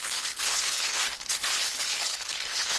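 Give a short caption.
Thin plastic food bag crinkling and rustling as hands unwrap it, in irregular crackly bursts throughout.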